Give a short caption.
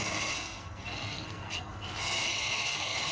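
Turning chisel cutting a spinning wooden vase on a lathe: a continuous scraping hiss of the cut, broken by brief dips several times, over the lathe motor's steady hum.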